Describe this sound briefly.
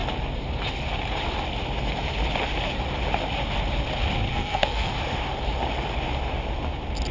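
Steady rushing noise of cross-country skis gliding over snow, mixed with wind on the microphone.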